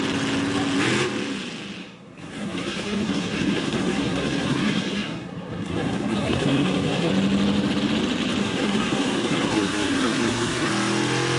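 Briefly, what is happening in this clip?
Modified 4x4 pulling trucks' engines, breathing through open exhaust stacks, running at full power under the load of the pulling sled. The first engine rises quickly to high revs and holds there.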